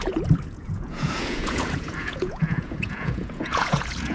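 Water splashing as a small hooked pike thrashes at the lake surface while it is reeled in toward the boat.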